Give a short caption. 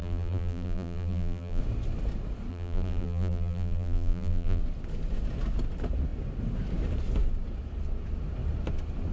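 A four-wheel drive's engine labours at low speed up a steep rocky track, a loud, rough rumble with scattered knocks and clicks from the tyres and suspension working over the rocks.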